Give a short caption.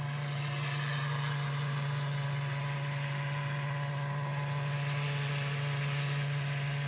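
Joyance JT10L-606QC agricultural sprayer-fogger drone flying a fogging pass.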